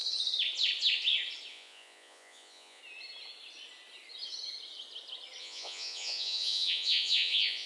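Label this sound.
baby bird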